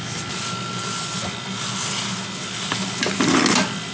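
Microfibre towel being wiped across the floor, with a brief, louder rubbing swell near the end, over a steady low hum.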